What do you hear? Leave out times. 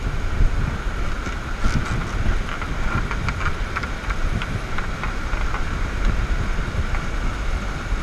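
Rainforest ambience.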